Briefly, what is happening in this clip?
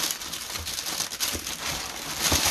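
Tissue paper crinkling and rustling as hands fold it back from sneakers inside a shoe box. The sound comes and goes.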